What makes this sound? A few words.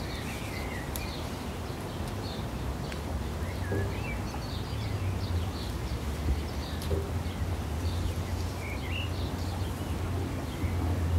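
birds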